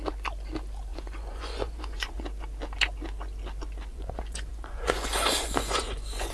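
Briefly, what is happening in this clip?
Close-miked eating: wet chewing with many small mouth clicks while leafy greens and rice are eaten by hand.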